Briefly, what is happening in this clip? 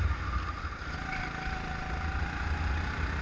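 Go-kart engine heard from on board, its pitch climbing as the kart accelerates out of corners and dropping as it slows into them, under a heavy low rumble.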